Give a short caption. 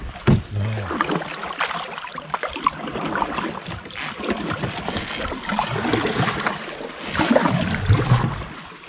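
A loaded canoe moving through shallow water: water sloshing and splashing around the hull and paddle.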